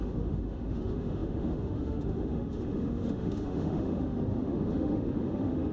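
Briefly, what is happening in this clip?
Airliner's jet engines at takeoff thrust, heard from inside the cabin over the wing.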